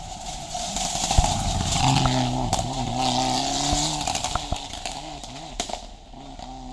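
Mitsubishi Lancer Evolution rally car's engine at full effort through a hairpin, its pitch rising and falling as the driver works the throttle and gears. It swells about a second in, then fades as the car pulls away, with a few sharp cracks along the way.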